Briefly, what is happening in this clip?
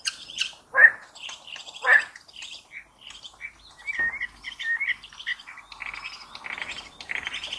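Birds nesting under the roof tiles with their young, giving many quick high chirps and cheeps.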